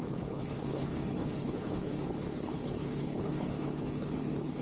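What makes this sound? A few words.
motorcycle engine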